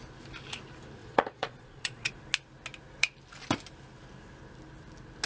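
Metal hand tools and sockets clinking against each other as they are picked up and sorted: a quick run of about eight sharp clinks, with one more near the end.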